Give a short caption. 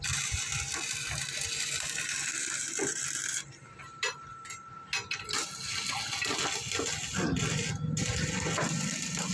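Sharp metal clicks and knocks of steel rebar being handled.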